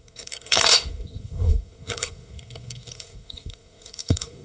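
Camera shutter clicks: one loud shutter release about half a second in, then a few fainter clicks and a sharp click near the end.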